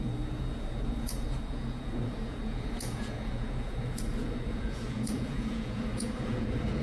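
Nail nippers snipping a toenail: a string of sharp single clicks, roughly one a second, over a low steady hum.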